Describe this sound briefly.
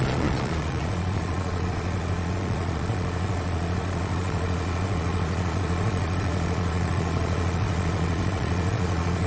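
Gasoline engine of a mobile hydraulic car baler running steadily while the press flattens a car shell.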